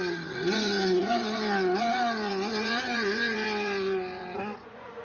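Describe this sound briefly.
Rally cars driven flat out on a stage, one after another: engines revving high and dropping through gear changes and lifts, with some tyre squeal.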